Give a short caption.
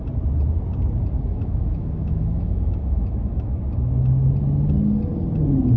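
Car cabin rumble while the car idles at a traffic light, with a turn-signal indicator ticking steadily.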